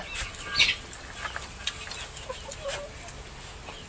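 Domestic chickens clucking faintly, with one short, louder pitched call right at the start and scattered small chirps after it.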